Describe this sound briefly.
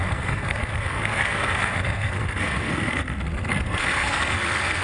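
Loud, steady freefall wind blasting over a helmet or body camera's microphone during a skydive, with the high hiss dulling for brief moments now and then.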